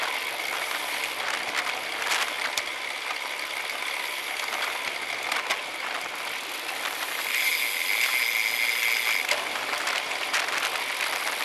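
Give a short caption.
Road bike freehub ratchets buzzing as riders coast in a group, over wind and tyre noise.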